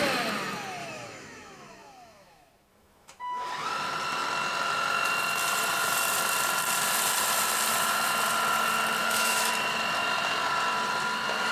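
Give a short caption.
Bosch BBH214 cordless vacuum cleaner's motor winding down, its pitch falling.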